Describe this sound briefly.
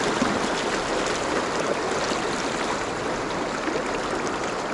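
Fast, shallow river riffle rushing steadily close to the microphone.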